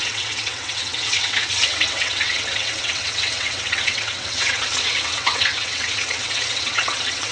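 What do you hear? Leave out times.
Sumedang tofu deep-frying in hot oil in a wok: a steady sizzle thick with fine crackling and popping.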